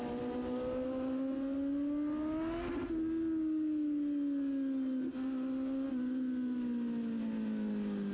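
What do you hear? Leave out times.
Kawasaki Z900's inline-four engine running hard under changing throttle, its pitch rising and falling again and again.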